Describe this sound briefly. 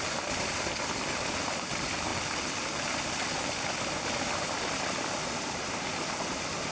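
Steady rushing and splashing of a strong jet of water pouring from a pipe onto rocks and gravel.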